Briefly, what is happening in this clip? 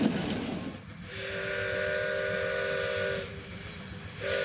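Narrow gauge steam locomotive.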